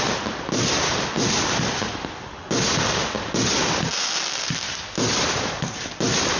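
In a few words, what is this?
fireworks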